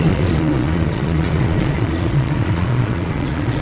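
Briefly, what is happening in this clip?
A steady low rumble, with a few faint, short chirps from caged parakeets and scattered light clicks.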